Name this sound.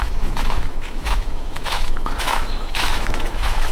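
footsteps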